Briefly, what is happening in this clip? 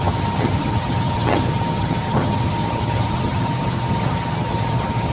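A steady hiss with a constant high hum fills the kitchen throughout. A few faint taps of a knife on a wooden cutting board come through as raw chicken is cut into pieces.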